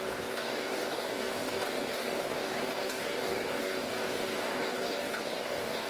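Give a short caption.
Chicken nuggets deep-frying in hot oil in a wok, sizzling steadily, with the occasional scrape and clink of a metal spatula against the wok, over a steady mechanical hum.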